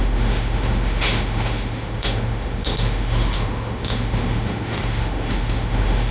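A wooden spatula stirring rice in a stainless steel pot, giving scattered light clicks and taps against the metal, over a low steady hum.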